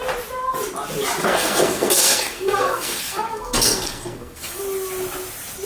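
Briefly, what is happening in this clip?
Dishes and a pan clinking and clattering as they are handled at a kitchen sink, with a few sharp knocks, over a child's voice.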